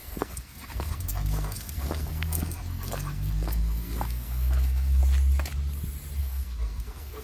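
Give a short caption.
Long-coated German Shepherd sniffing along the ground and a hedge in quick, short sniffs.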